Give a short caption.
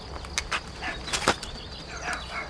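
Outdoor garden ambience: faint bird chirps and a few sharp clicks over a low steady hum.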